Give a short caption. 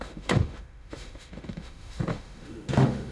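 Scattered knocks and bumps of objects being handled.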